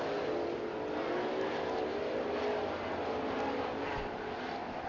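Super Truck race trucks' engines running at speed around a dirt oval, a steady drone that rises and falls slightly in pitch.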